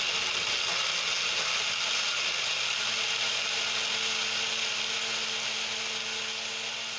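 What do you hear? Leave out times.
Oster countertop blender crushing ice into a frozen cherry drink.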